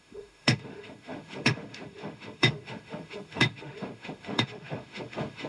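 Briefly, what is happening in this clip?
Blacksmith's hammer striking hot iron on a stone anvil.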